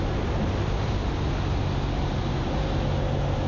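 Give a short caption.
Keeway 125 cc motorcycle engine running steadily while riding at cruising speed, with wind noise rushing over the microphone.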